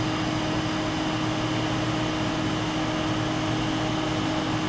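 Steady mechanical hum and air rush with a constant low tone.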